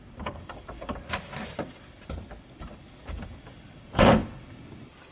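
Plastic wheelie-bin lid banging shut once, loudly, a little over three and a half seconds in. Before it, light scattered knocks and rustling as the bin is opened and a cardboard note is handled.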